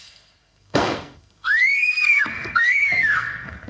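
A sharp crack about a second in, then two shrill, high-pitched cries, each rising and falling and lasting under a second, as a man collapses to the floor on stage.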